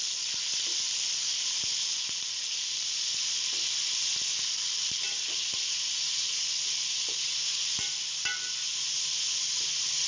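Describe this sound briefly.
Sliced chicken breast sizzling in hot oil with onions and garlic in a stainless steel wok: a steady frying hiss, with a wooden spatula now and then clicking and scraping against the pan as it stirs.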